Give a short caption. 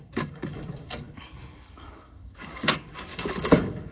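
Wooden blocks being set in place on a pallet against a steel crate frame: a string of separate wood-and-metal knocks and clatters.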